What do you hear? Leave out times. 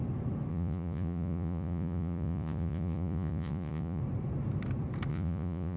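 Steady, loud rumbling cabin noise of a Boeing 777-200ER in flight: airflow and engine drone heard from a seat near the back.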